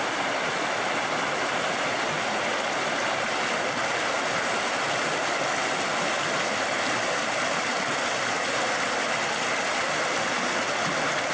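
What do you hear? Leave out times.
Mountain creek rushing over rocks and fallen logs, a steady rush of water.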